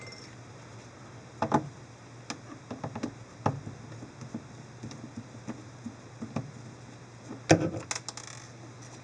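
Scattered small clicks and taps of a screwdriver and tiny metal screws as the screws holding a laptop hard drive in its caddy are backed out, with a sharper cluster of clicks about seven and a half seconds in, over a steady low hum.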